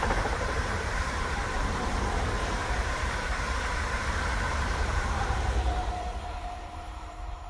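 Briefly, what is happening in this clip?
Binaural in-ear-microphone recording of a train passing close by from behind.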